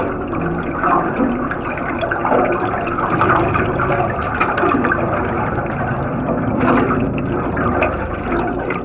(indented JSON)
{
  "title": "Friedelstr., Neukölln, Berlin - wastewater flow in tube",
  "date": "2014-08-24 14:05:00",
  "description": "at a different position",
  "latitude": "52.49",
  "longitude": "13.43",
  "altitude": "43",
  "timezone": "Europe/Berlin"
}